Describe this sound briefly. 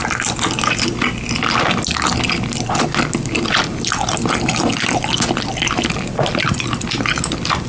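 Close-miked wet chewing of a shrimp dumpling, dense with small sticky clicks and smacks as the chunks of shrimp filling are chewed.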